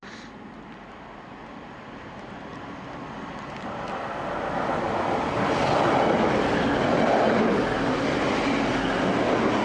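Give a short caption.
BR Standard Class 4 2-6-0 steam locomotive No. 76084 hissing steam loudly at close range.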